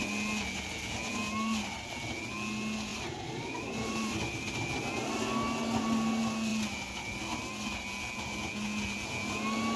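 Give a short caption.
Craftsman leaf blower-vacuum running in vacuum mode, sucking loose blown-in insulation up through its tube and out a dryer flex duct. Its motor whine runs continuously.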